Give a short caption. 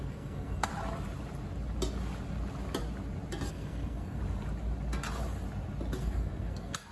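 A metal spatula stirs and scrapes mutton and tomatoes around a metal karahi, with frequent sharp clinks against the pan, over a steady sizzle of frying in ghee.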